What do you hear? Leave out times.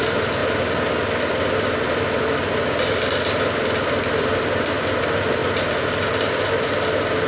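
Steady sizzling and crackling from a lidded cast-iron frying pan heating on the stove.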